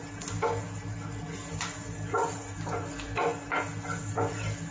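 Wooden spatula scraping and tossing vegetables around a nonstick frying pan during stir-frying, a dozen or so quick, irregular strokes over a steady hiss.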